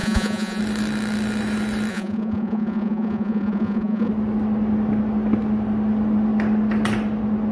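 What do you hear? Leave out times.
Aluminum MIG welding with a Miller Spoolmate 100 spool gun on a Millermatic 211, with the shielding gas now fully turned on.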